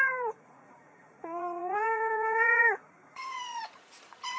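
A domestic cat meowing: a short meow, then a longer drawn-out one. After that come two short, higher-pitched meows from a kitten.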